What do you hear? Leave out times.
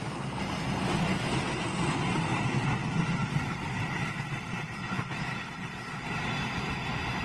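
Indonesian KAI diesel-electric locomotive and its passenger coaches passing close by on a tight curve: a heavy low engine and rail rumble, with thin squealing tones from the wheels against the curved rails.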